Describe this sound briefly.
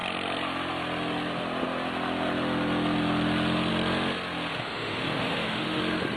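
A 450 cc ATV engine revving up and down again and again as the quad is ridden hard.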